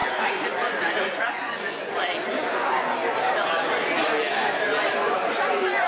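Many people talking at once in a crowded room, an even murmur of overlapping conversations with no single voice standing out.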